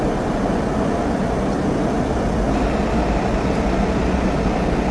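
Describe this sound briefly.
Steady in-flight cabin noise of a Boeing 717: rushing airflow and the hum of its two rear-mounted Rolls-Royce BR715 turbofans, heard from inside the cabin.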